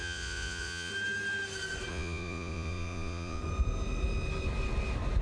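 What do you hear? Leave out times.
Ford Mustang Mach-E 1400 electric drift car doing a standing burnout: a steady high whine from its electric motors over the rumble of the spinning rear tyres.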